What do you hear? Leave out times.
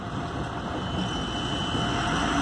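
Heavy diesel engines running steadily: a Cat 980M wheel loader working with its bucket raised to load gravel into a tipper truck, with trucks idling alongside.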